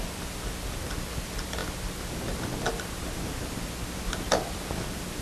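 Screwdriver tightening a brass terminal screw on a light switch to clamp the wire wrapped under it, giving a few irregular light clicks and ticks, the loudest about four seconds in.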